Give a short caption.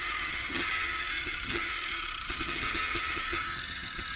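Two-stroke dirt bikes idling.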